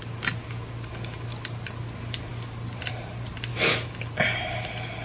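Foil sauce sachets handled and squeezed out over a plastic cup: faint scattered crinkles and clicks, with one brief louder crinkle about three and a half seconds in and a smaller one just after. A steady low hum runs underneath.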